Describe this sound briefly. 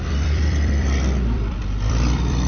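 Off-road 4x4 engine running under load as it climbs a rough dirt track, a steady low drone.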